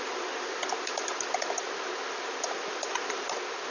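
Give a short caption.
Computer keyboard being typed on in three short runs of keystrokes.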